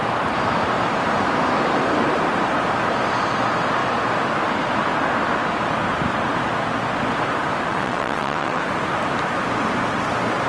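Steady distant traffic noise, an even rushing hum with nothing standing out from it.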